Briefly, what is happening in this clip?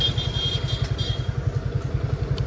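Motorcycle engine running at low revs with a steady, even putter while the bike rolls slowly.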